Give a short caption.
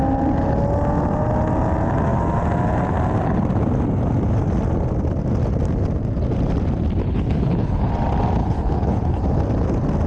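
Car engine at track speed under heavy wind rush on the microphone.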